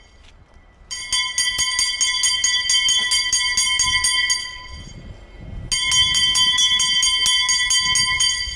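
A town crier's handbell rung rapidly, about five strokes a second, in two long bouts with a short pause between them.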